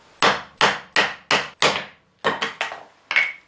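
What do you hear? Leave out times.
Hammer striking a wooden block set on top of a turned wooden lamp column: one blow.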